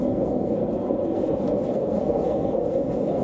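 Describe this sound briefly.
Hammer blows on a flatter held against hot leaf-spring steel on an anvil, each with a short metallic ring.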